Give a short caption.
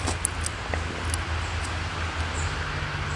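Steady low hum with a few faint ticks over outdoor background noise.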